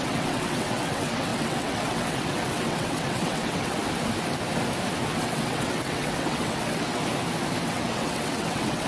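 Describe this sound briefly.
Heavy tropical downpour: a steady, unbroken hiss of hard rain falling on the road, grass and vehicles.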